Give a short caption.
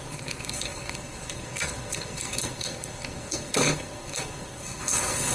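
Small metal clicks and clinks of a nut and washer being handled and fitted onto a steel threaded rod and corner bracket.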